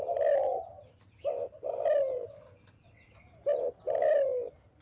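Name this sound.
dove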